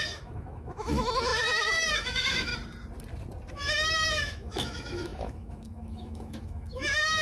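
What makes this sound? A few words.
goat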